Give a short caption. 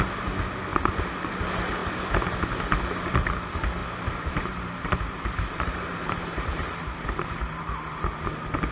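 Ski-Doo Expedition 900 ACE snowmobile's three-cylinder four-stroke Rotax engine running under way, with track and wind noise.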